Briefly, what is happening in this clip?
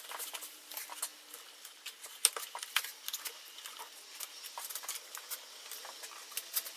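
Hand handling noise on a taped glue-up of wooden staves: scattered light clicks, taps and rustles as bands are wrapped around the box and pressed down.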